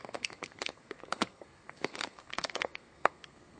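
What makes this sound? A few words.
plastic bag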